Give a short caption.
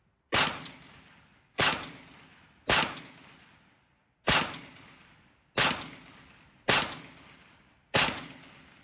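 Windham Weaponry 20-inch government rifle, an M16A4-pattern AR-15 in 5.56 mm, fired semi-automatically in steady slow fire.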